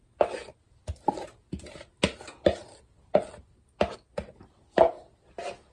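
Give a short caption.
Batter being scraped and tapped out of a mixing bowl into a loaf pan with a spatula.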